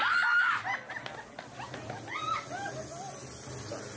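A person screams loudly and high-pitched for under a second, then lets out a run of shorter, quieter high cries, with a low hum of crowd and background noise underneath.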